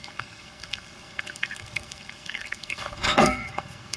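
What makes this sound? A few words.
pouring liquid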